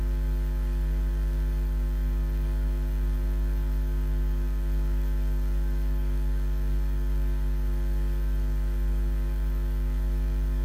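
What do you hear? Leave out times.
Steady electrical mains hum: a low, unchanging drone with a stack of higher overtones, at constant loudness.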